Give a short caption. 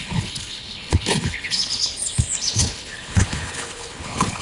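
Irregular sharp knocks and clicks as rusty iron shell fragments and a digging tool are handled on forest ground.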